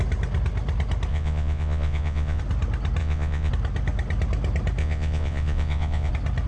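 A fishing boat's engine running steadily, loud and low, with a fast, even knocking beat.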